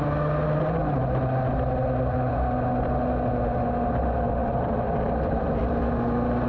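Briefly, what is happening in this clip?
Yamaha TD1B two-stroke racing motorcycle engine under way at speed, heard from a camera mounted on the bike with wind rushing over the microphone.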